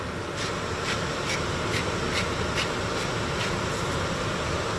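A steady hiss with a run of about eight light, evenly spaced clicks, a little over two a second, that stops about three and a half seconds in.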